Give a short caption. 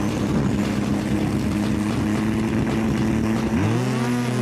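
Snowmobile engines at full throttle on a snow drag strip, in three runs one after another.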